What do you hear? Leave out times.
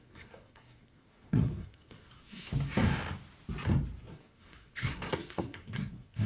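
Footsteps on an old wooden plank floor: a run of uneven thuds and short scrapes as the boards creak under each step.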